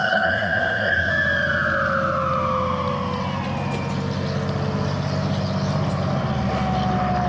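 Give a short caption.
A fire engine's sirens wail and slowly fall in pitch as it passes, over a low engine rumble.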